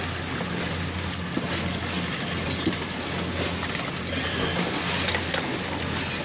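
Steady low hum of a boat's motor running, with wind and water noise, and one sharp tap about three seconds in.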